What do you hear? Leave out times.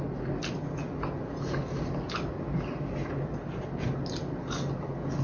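A person chewing fried chicken with the mouth closed: faint, irregular crisp crunches and clicks, over a low steady hum.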